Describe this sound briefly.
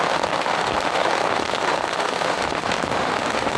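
Steady rain pattering on a camping tarp overhead, a dense, even patter of drops.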